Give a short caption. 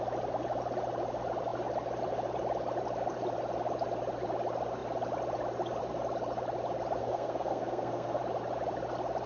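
Aquarium air pump humming steadily, with the continuous bubbling of air-driven sponge filters in the fish tanks.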